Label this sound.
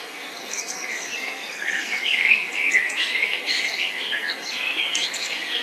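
songbird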